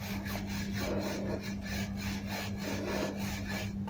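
Wooden rolling pin rolling out paratha dough on a floured countertop: a faint, repeated rubbing with each back-and-forth stroke.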